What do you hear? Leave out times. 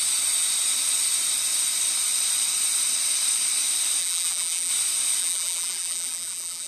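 Loud steady hiss of steam blowing out from low beneath CNJ 113, a 1923 ALCO 0-6-0 steam locomotive standing under steam.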